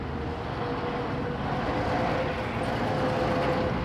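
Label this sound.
lorry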